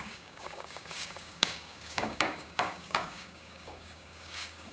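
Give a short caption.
A thin wooden rolling pin rolls dough out on a wooden board.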